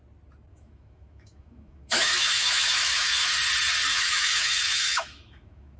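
Pneumatic air ratchet running steadily for about three seconds, starting and stopping abruptly, as it backs out one of the 10 mm bolts holding the engine lower splash shield.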